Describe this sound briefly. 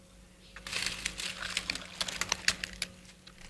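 Rustling and crackling as a handheld camera brushes through leaves and against the bars of a wire birdcage.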